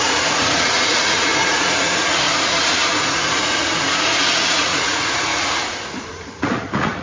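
Handheld hair dryer blowing steadily on natural hair, then dying away about five and a half seconds in. Two short knocks follow near the end.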